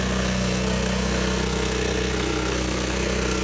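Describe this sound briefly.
Small engine-driven pump running steadily at constant speed, pumping drilling mud through a hose into the drill pipe during manual borehole drilling.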